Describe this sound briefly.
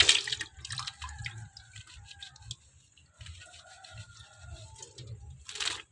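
Hands scrubbing and rinsing a wet, soapy long-haired cat.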